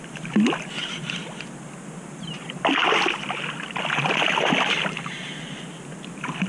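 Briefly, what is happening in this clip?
Hooked redfish splashing and thrashing at the surface beside a kayak.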